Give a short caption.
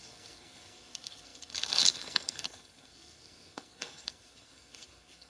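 Handling of an opened beehive.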